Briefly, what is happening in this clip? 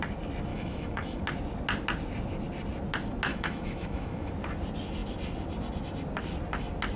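Chalk writing on a blackboard: irregular quiet taps and short scratches as each letter is stroked on, over a faint steady room hum.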